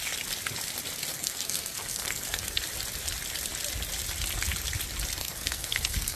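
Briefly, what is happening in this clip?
Heavy rain falling, with many drops ticking and rainwater pouring off the edge of a flat mud-and-timber roof.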